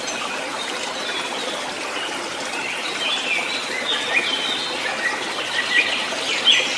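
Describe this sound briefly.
Many small birds chirping and calling in quick, busy spells over a steady hiss of flowing stream water.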